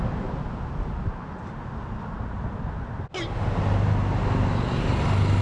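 Street traffic: cars going by in a steady rush of road noise. About three seconds in, after a cut, a vehicle engine's steady low hum comes in and the sound grows louder.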